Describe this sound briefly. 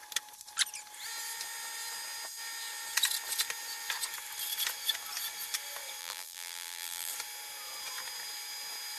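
Laguna wood lathe spinning a curly maple blank, with a turning tool cutting it in uneven passes of scraping and ticks over the steady hum of the lathe.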